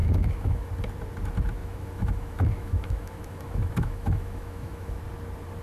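Scattered keystrokes on a computer keyboard, heard mostly as dull low thumps with a few sharper clicks at irregular intervals, over a steady low hum.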